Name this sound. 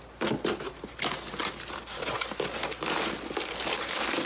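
plastic bags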